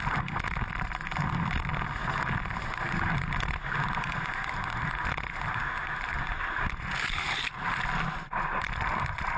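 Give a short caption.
Water rushing and splashing against a stand-up paddleboard as it rides a breaking wave, with wind buffeting the board-mounted microphone.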